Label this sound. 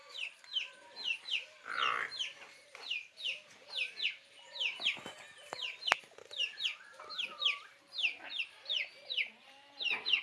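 chicken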